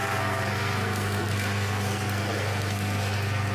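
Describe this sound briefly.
Electric sugarcane juice machine running, its motor giving a steady, even hum.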